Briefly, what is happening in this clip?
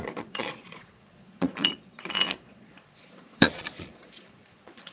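Glass jars and bottles being picked up and set down on a folding table: a string of irregular clinks and knocks, a few ringing briefly.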